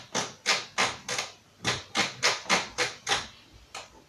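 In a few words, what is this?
food processor dial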